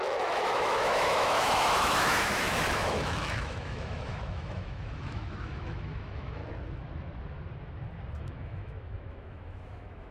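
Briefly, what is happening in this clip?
USAF F-16 Fighting Falcon fighter jet making a fast low pass.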